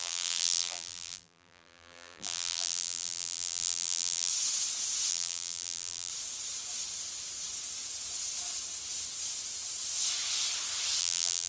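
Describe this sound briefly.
An airbrush hisses as it sprays paint.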